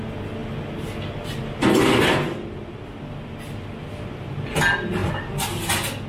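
Kitchen handling noise over a low steady hum: one loud knock with a short scrape about two seconds in, then a few quick knocks and clatters near the end.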